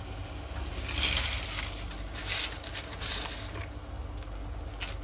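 Plastic spaghetti packet crinkling and rustling in several short spells as dry spaghetti is tipped out into a pot of boiling water, starting about a second in and stopping near four seconds, over a low steady hum.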